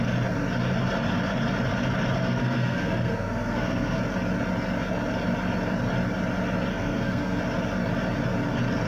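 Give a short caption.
Ig-Max 1607 500W PC power supply running: a steady fan whir with a constant hum.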